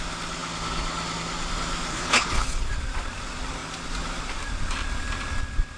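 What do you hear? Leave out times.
AMC Eagle's engine idling.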